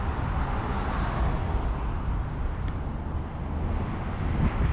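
Steady road traffic noise with a low rumble, one vehicle growing louder as it passes about a second in.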